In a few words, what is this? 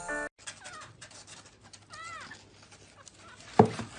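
kitten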